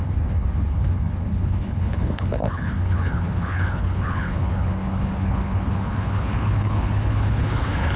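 A crow cawing four or five times in quick succession about two and a half seconds in, over a steady low hum. A run of sharp light clicks comes near the end.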